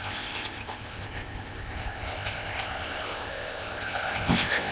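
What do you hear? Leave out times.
Engine of a large-wheeled Shatun articulated ATV running at low speed as it goes down into a creek ravine.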